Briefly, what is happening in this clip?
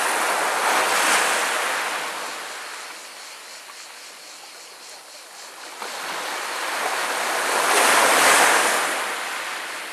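Small sea waves washing up over a pebble beach.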